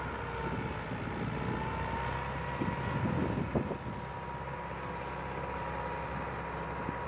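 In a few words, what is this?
tractor engine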